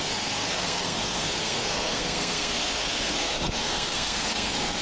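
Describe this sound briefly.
Plastic drum washing and recycling line running: a loud, steady rushing noise of machinery, with a faint motor hum underneath.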